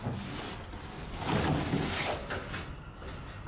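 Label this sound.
door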